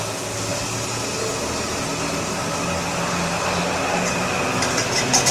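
Chicken and potatoes frying in spiced masala in a metal handi: a steady sizzle, with a few spatula scrapes against the pot near the end.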